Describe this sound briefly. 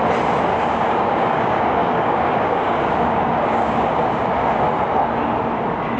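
Shinkansen bullet train pulling into a station platform: a loud, steady rush and rumble of the cars sliding past.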